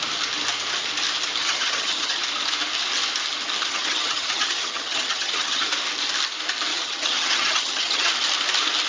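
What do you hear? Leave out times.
Kinetic rolling-ball sculpture running.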